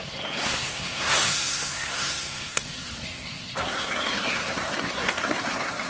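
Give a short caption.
Fish curry boiling hard in a large iron wok, a steady bubbling, sizzling noise.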